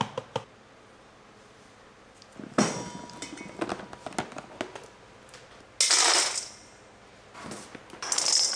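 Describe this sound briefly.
Kitchen prep on stainless steel bowls. A spoon taps quickly about a dozen times, a knock and a loud clattering rush follow.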